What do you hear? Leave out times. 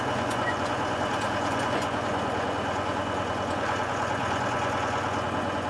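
Tractor engine running steadily under load, driving a PTO post hole auger that bores into clay soil.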